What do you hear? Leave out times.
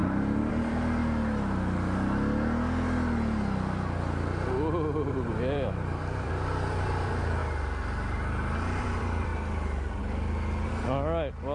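Can-Am Renegade 1000 XMR ATV's V-twin engine running under load in four-wheel-drive low, pulling through a deep mud puddle.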